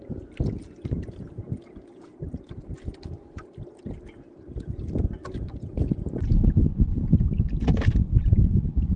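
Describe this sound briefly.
Sea water slapping against a small fishing boat's hull, with many scattered knocks and clicks.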